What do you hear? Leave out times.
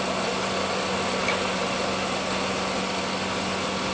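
Small petrol engines of portable track-maintenance power units running steadily.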